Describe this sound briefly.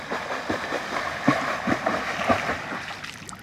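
A swimmer's kicks and arm strokes splashing in a swimming pool.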